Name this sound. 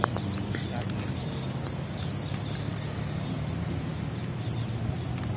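ambience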